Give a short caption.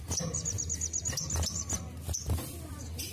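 Caged little spiderhunter (sogon) calling.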